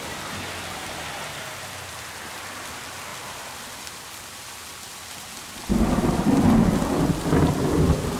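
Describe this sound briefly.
Steady rain hiss.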